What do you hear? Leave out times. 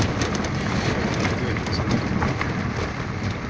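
A car driving, heard from inside the cabin: steady engine and tyre rumble with many small clicks and rattles.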